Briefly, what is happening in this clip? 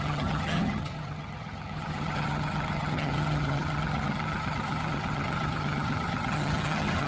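Ford 3000 tractor's three-cylinder engine running.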